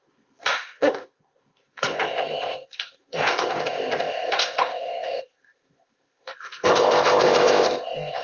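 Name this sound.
sewing machine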